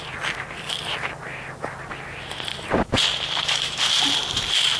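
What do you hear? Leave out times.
Footsteps through grass, dry dead leaves and twigs.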